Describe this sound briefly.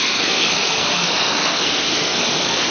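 Waterfall pouring over rocks into a mountain stream: a steady, unbroken rush of falling water.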